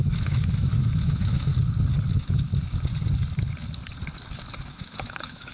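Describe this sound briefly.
Mountain bike riding a dry dirt and leaf-covered trail: wind rumbling on the camera's microphone, with the rattle and clatter of the bike and its tyres over the rough ground.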